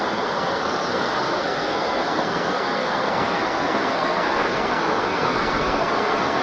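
Shallow river rushing over stones: a steady rush of water that grows slightly louder.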